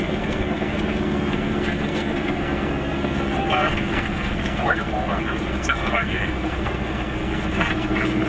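Goggomobil's small two-stroke twin-cylinder engine running steadily as the car drives along, heard from inside the cabin. A few brief bits of voice come in around the middle.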